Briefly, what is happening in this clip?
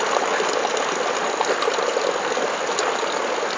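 Water churning and bubbling steadily at the surface around a submerged pipe in a fish tank, a continuous splashing hiss without pauses.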